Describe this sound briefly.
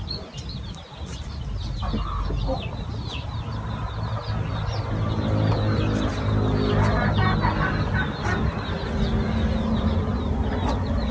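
Domestic hens clucking.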